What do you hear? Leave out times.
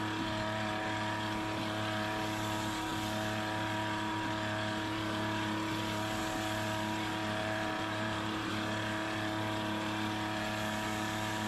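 Small engine of a motorized power sprayer running steadily at constant speed.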